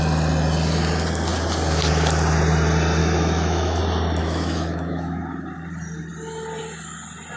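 John Deere excavator's diesel engine running with a steady low hum, with a couple of light clicks about one and a half seconds in; over the last three seconds it drops off and grows much quieter.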